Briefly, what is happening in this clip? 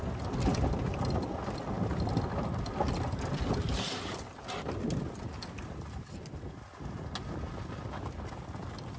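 Golf cart driving along a rough dirt track: wind buffeting the microphone over a low rumble, with scattered knocks and rattles from the cart.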